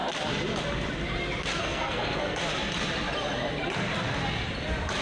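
Badminton rackets striking shuttlecocks in a large gym hall: sharp, irregularly spaced hits, about five of them, over the chatter of many players.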